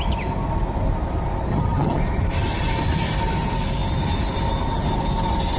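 A train on the line running with a low rumble, its wheels breaking into a high-pitched metallic squeal of several tones about two and a half seconds in.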